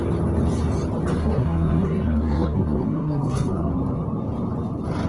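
Cabin noise of a LiAZ 5292.71 city bus under way: its compressed-natural-gas MAN engine runs steadily under road and tyre noise. The low engine hum eases about three seconds in. A few faint rattles sound from the cabin.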